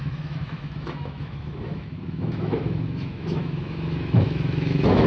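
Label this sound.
motorcycle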